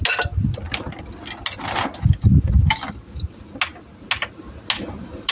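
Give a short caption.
Irregular knocks, clicks and scrapes of tools or materials being handled.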